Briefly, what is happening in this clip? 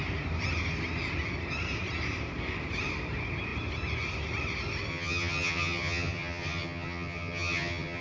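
Dawn chorus of many birds calling at once, with a few sharper chirps standing out.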